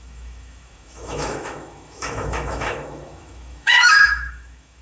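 African grey parrot vocalising: a couple of quieter, breathy sounds, then one loud, short call about three and a half seconds in.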